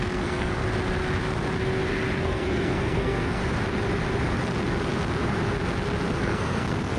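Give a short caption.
Kawasaki Ninja ZX-10R's inline-four engine running at a steady cruise under heavy wind rush on the microphone.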